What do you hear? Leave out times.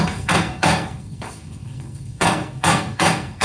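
Hammer driving nails into the wooden form boards of a sink counter that will be poured in concrete.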